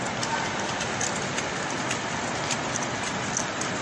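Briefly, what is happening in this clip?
Steady outdoor city background noise, like distant traffic, with scattered faint clicks through it.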